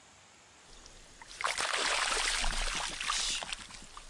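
A largemouth bass thrashing and splashing in shallow, moss-covered pond water as it is let go, throwing spray. The splashing starts about one and a half seconds in and is loudest, with a heavy slap, around two and a half seconds in, then goes on in smaller splashes.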